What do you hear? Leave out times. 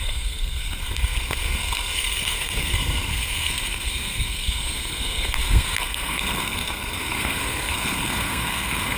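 Steady rush of water and wind noise as a kiteboard rides across choppy water.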